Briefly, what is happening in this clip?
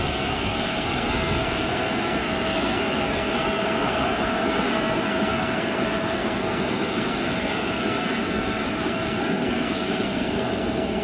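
Steady machinery drone with a constant high whine over a low rumble.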